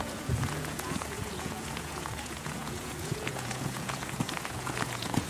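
Rain pattering in many small irregular ticks.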